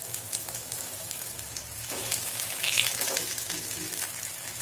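Potato tikkis coated in cornflour shallow-frying in hot refined oil in a pan, a steady sizzle with fine crackling.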